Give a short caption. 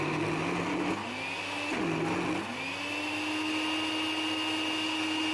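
Philips countertop blender motor running on a thick load of cooked mung beans and coconut milk.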